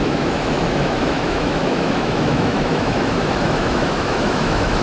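Steady rushing of a shallow, fast-flowing river, with wind rumbling on the microphone now and then.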